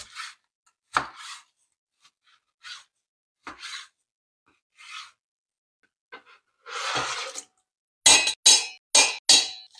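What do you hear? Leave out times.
Chef's knife cutting raw chicken breast on a bamboo cutting board: scattered soft knocks of the blade on the wood.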